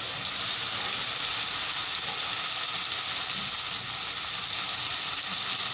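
Chicken, onion and garlic sizzling steadily in olive oil in a pot, with a wooden spoon stirring through the spices.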